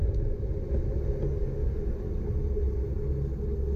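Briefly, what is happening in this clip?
Steady rumble of wind on the microphone and bicycle tyres rolling on asphalt while riding along.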